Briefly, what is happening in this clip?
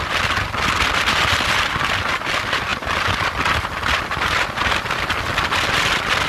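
Wind rushing over the microphone of a motorcycle at motorway speed: a steady hiss with crackling buffets, and a low rumble of engine and tyres underneath.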